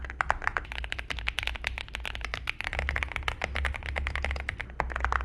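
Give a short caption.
Fast, continuous typing on a plastic-cased TKL mechanical keyboard with a polycarbonate plate (Epomaker Shadow S), as a sound test of three switch and keycap setups.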